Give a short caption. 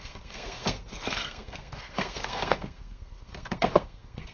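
Small metal clinks and knocks of bicycle cassette sprockets being handled on a table, with rustling and scraping of a cardboard box and plastic tray as a new cassette is unpacked.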